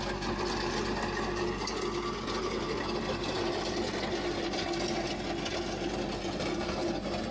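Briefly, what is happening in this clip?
Mahindra compact diesel tractor running steadily while it drags a box blade, the blade and its ripper teeth scraping through gravel and dirt with scattered small crunches of stone.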